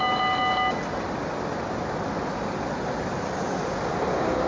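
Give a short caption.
Belgian level crossing warning bell ringing rapidly and steadily while the barriers lower, warning that a train is approaching.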